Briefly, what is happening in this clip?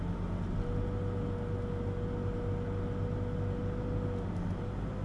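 Backhoe's diesel engine running steadily under load, with a higher whine that wavers slightly in pitch as it works.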